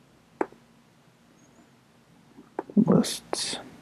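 A single sharp click about half a second in, then near the end a few small mouth clicks and a short, breathy whisper close to the microphone, in two bursts.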